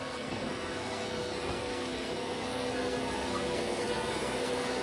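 SNCF BB 15013 electric locomotive close by at the platform, giving a steady mechanical hum with a couple of held tones over a low rumble, slowly growing louder.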